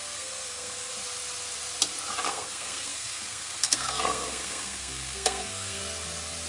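White namkeen dough pieces deep-frying in hot olive oil in an aluminium kadai, with a steady sizzle. A slotted metal spatula stirs them, knocking sharply against the pan three times and scraping through the pieces.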